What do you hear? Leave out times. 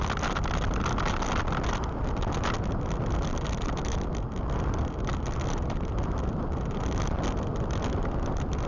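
Wind buffeting the microphone of a bicycle-mounted camera while riding, a loud, steady rush strongest in the low end, with road and traffic noise underneath.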